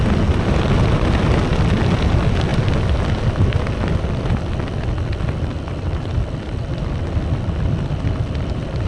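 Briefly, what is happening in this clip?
Wind rumbling on the microphone while riding a bicycle: a steady low buffeting noise that swells and eases.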